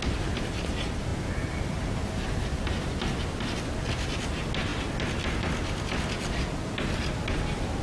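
Chalk on a chalkboard as words are handwritten: irregular short taps and scratches of the chalk stick against the board.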